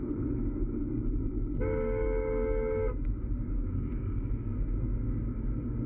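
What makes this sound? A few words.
car horn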